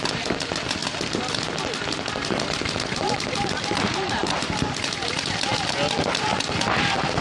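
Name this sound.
paintball marker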